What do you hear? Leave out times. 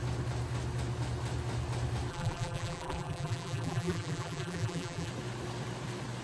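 Electrolux Top8 (LE08) washing machine in its spin cycle: a steady motor and drum hum with rattling. The noise comes from the tub ring not being seated and a loose valve shaking.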